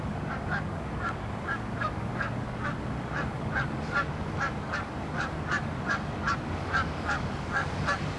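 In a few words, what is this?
train bell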